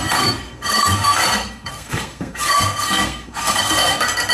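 Rubber excavator track being pushed and worked by hand onto the undercarriage. It scrapes and knocks against the steel frame and sprocket, with short rubbing and clinking bursts every second or so and a faint metallic ring between them.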